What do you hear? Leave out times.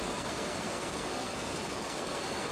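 MTR C-Train metro train running through a station platform without stopping.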